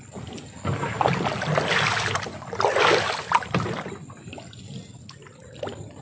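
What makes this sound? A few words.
water splashing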